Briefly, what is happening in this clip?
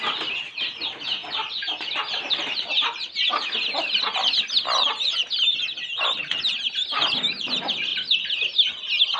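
A brood of chicks peeping without pause, a dense chorus of high chirps, with lower clucks scattered through it while they are being fed.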